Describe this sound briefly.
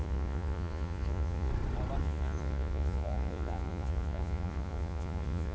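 Light airplane's engine and propeller drone heard inside the cabin, steady throughout.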